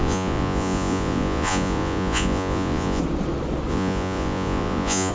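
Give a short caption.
A few sharp clicks of something hard tapping the countertop while dough balls are shaped by hand: three in all.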